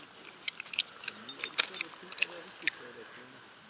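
A piglet snuffling and chewing in wet mud close to the microphone: a run of short, irregular wet smacks and clicks from its snout and mouth.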